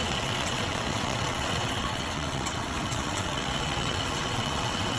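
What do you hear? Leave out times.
Semi truck's diesel engine running steadily as the tractor-trailer maneuvers slowly at low speed.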